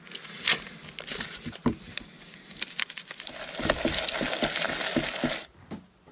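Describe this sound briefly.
Food-prep handling noise: a packet crinkling as it is torn and squeezed over a small cook pot, with clicks and knocks of handling on a camp table.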